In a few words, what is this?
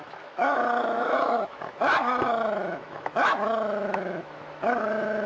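dog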